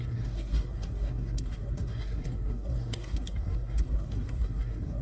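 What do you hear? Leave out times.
Steady low hum inside a car cabin, with scattered faint crunching clicks of a man chewing a fried onion ring.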